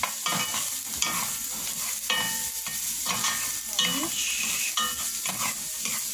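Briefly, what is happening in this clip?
Carrot sticks sizzling in oil in a frying pan, with a wooden spoon scraping and knocking against the pan as they are stirred.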